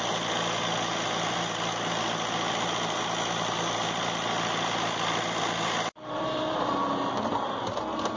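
John Deere skid steer engine idling steadily, heard close to its exhaust outlet. It breaks off suddenly about two-thirds of the way through, then runs on with a steady higher whine over the engine.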